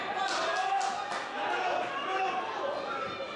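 Footballers' shouts and calls echoing around a near-empty stadium, with several sharp thuds of the ball being kicked about half a second to a second in.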